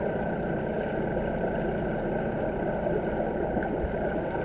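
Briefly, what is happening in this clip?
Steady muffled underwater rumble and hiss of a swimming pool, heard through a camera sitting underwater on the pool floor.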